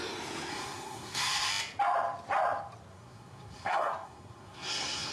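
An electric doorbell buzzes once for about half a second, then a dog barks four times in short, separate barks.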